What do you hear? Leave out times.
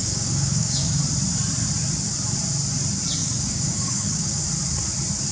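Steady outdoor background: a continuous high-pitched hiss over a low rumble.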